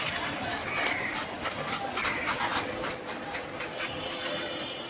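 A kitchen knife scraping the skin off a pointed gourd (potol): a run of quick, irregular scraping strokes as the blade is drawn along the gourd.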